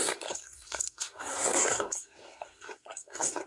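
A person biting into and chewing a piece of mutton from a spicy mutton fat curry, eaten by hand. The mouth noises come in three bursts, the loudest about one and a half seconds in.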